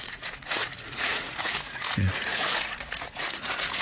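A small clear plastic zip-lock bag of mounting parts crinkling and rustling as gloved hands handle it, with scattered small clicks. A brief voice sound comes a little past halfway.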